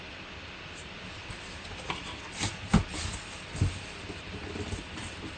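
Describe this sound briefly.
Cardboard shipping box being handled and opened by hand: scattered knocks, scrapes and rubs of the corrugated cardboard flaps, with irregular pauses between them.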